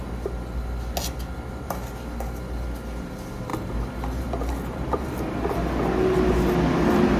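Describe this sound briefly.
A metal spatula spreads and smooths whipped cream on a cake, with soft scraping and scattered light clicks, over a steady low hum.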